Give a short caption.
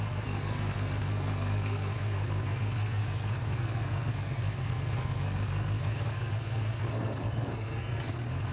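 Engine of the vehicle carrying the camera, running at a steady low pitch while driving along a sandy dirt track, heard from on board with an even hiss of wind and tyre noise over it.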